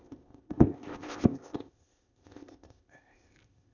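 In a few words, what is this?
eating utensils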